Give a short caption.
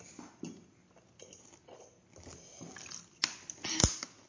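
Doritos tortilla chips being bitten and chewed, with scattered crunching and a few louder sharp cracks.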